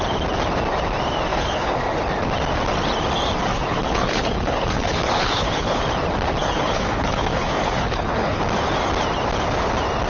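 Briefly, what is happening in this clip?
Loud, steady wind buffeting on the microphone of a moving bike, with the rush of the ride beneath it.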